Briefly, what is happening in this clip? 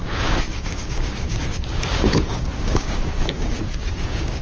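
Hands rubbing salt into a rack of raw lamb ribs: an irregular rubbing and rustling with many small ticks.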